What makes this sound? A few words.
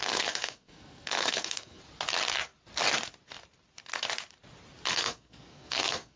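squeeze toy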